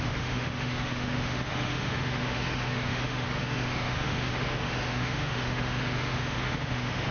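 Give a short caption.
Tarot 680 Pro hexacopter's six brushless motors and propellers running in flight: a steady hum with a hiss that grows slowly louder.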